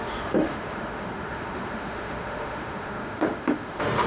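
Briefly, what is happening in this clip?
Chickens clucking.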